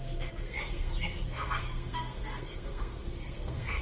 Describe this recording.
In a staircase leading down to the subway. The sound of the moving staircases and a repeated signal plus automatic voice. international city scapes - topographic field recordings and social ambiences